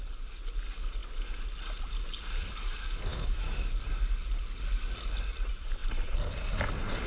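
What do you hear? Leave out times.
Wind on the microphone and sea water sloshing around a stand-up paddleboard.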